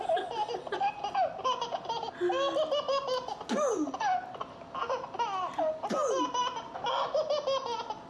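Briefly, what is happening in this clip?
A baby laughing in repeated high-pitched bursts, with a few squeals that slide sharply down in pitch.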